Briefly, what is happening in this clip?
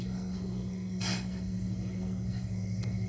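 A steady low hum runs throughout, with a few light clicks of a metal spoon against a glass dish as the mousse is scooped out and tasted.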